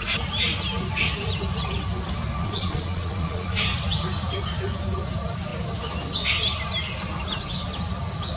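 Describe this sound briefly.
Outdoor birdsong: many short chirps and brief whistled notes from birds, scattered irregularly, over a steady high-pitched insect drone.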